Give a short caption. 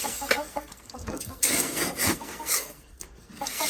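A metal scoop digs and scrapes into a tub of corn chicken feed, the grain rustling and hissing in repeated strokes. Chickens cluck now and then.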